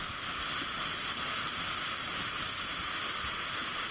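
Steady, loud rush of water from a surf simulator's wave machine, a thin sheet of water pumped fast over the riding surface.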